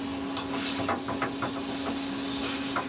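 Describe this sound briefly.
Vacuum cleaner running with a steady hum while its nozzle sucks dirt off the parts of a disassembled fan motor.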